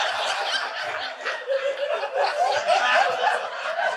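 Audience laughter in a large hall: scattered chuckles from many people, easing a little after the first second.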